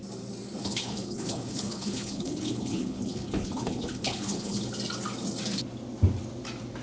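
A water tap running into a sink for about five and a half seconds, then turned off. Two dull thumps follow near the end.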